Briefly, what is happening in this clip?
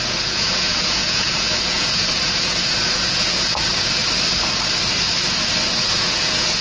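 Steady background hiss with a few light taps as a knife slices a banana over a nonstick frying pan and the slices drop into it.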